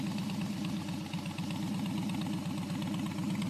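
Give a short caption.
Harley-Davidson Fat Boy's air-cooled V-twin idling steadily through black slash-cut exhaust pipes, with an even, unchanging beat of firing pulses.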